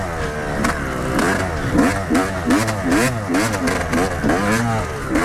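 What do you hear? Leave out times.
Yamaha YZ250 two-stroke dirt bike engine revving up and down over and over as it is ridden in first gear through muddy ruts, with scattered knocks from the bike.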